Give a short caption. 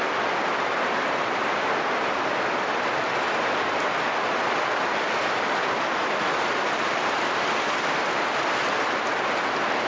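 Steady rushing of the Buna river's water at its spring, an even roar with no rhythm.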